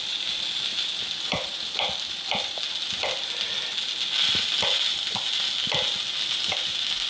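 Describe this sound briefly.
Flour-dredged cod frying in olive oil in a skillet, a steady sizzle, with about nine irregular knife strikes on a wooden cutting board as radishes are sliced.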